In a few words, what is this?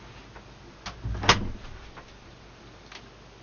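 door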